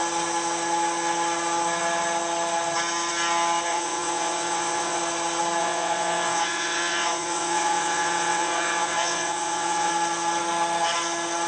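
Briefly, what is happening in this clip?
Router spindle on a Torchmate RouterMate CNC table running at steady speed while its small bit grinds into stone: a steady whine with a grinding hiss over it.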